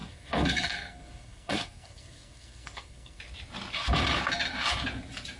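A sharp knock about half a second in, a lighter click a second later, then a stretch of clatter and scraping near four seconds: hard objects being handled on a work surface during soap cutting.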